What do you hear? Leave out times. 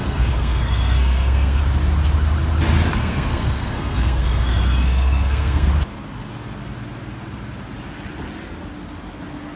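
City bus running, heard from inside the moving bus, its engine loud and low.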